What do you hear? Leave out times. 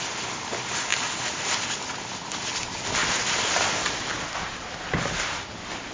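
Necktie fabric sliding and rubbing against a shirt collar and fingers close to the microphone: an uneven run of swishes, brushes and scratchy strokes as the tie is pulled through and tightened.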